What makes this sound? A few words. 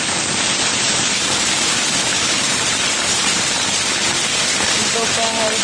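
rain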